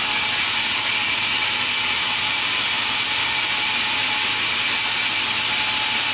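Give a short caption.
Vertical band saw of a sawmill headrig running steadily and ripping boards from a log: an even, hissing machine noise with a faint constant whine.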